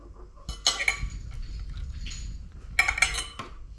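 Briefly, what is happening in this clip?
Kitchen utensils and dishes clinking.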